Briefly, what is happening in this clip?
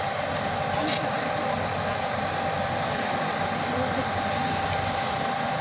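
Fire engine running its pump for the hose lines: a steady mechanical roar with a constant tone under it.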